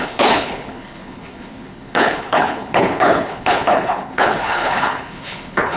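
Chalk tapping and scraping on a blackboard as words are written: a quick run of sharp taps, a pause of about a second, then a longer run of taps and short strokes.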